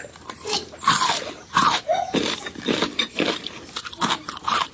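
Eating soft, ripe marang fruit close to the microphone: irregular chewing and smacking mouth sounds as the flesh is pulled off the seeds.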